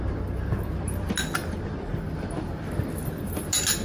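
Metal spoon clinking against a ceramic bowl as salt is scooped and sprinkled: one sharp clink about one and a half seconds in, and a few more near the end.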